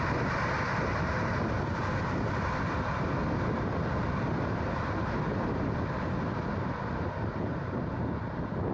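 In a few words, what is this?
jet engine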